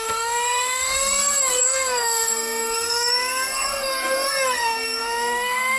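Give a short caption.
Electric motor and propeller of a small radio-controlled Yak-54 foam model plane whining overhead, the pitch rising and falling again and again as the plane manoeuvres.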